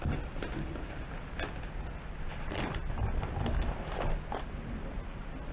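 Paper and cardboard being handled: soft rustling with a few light knocks at irregular intervals as a cardboard gift box and paper-wrapped items are moved about.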